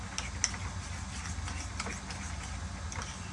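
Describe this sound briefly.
Spoon stirring a soft egg-yolk and mayonnaise filling in a plastic bowl: scattered light clicks and scrapes.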